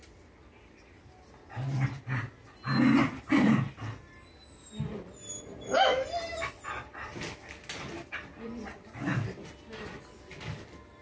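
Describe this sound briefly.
Rottweiler puppy barking in short separate outbursts.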